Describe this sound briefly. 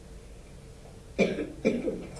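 A person coughing.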